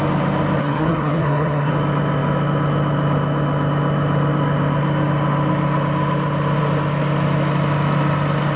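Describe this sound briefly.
Peterbilt semi truck's diesel engine idling steadily, an even low drone with no revving.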